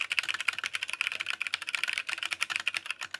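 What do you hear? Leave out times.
Fast, continuous typing on a CFTKB Discipline 65% mechanical keyboard fitted with tactile Shaving Cream switches (Razer orange tactile stems in Cream housings) and ePBT keycaps. It is broken by a few short pauses.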